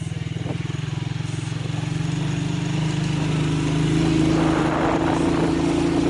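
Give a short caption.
Motorcycle engine running while riding along a rough road. The engine note holds fairly steady, with a few louder stretches of rushing noise.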